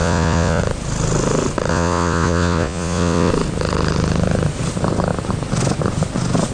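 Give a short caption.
Domestic cat purring softly and continuously.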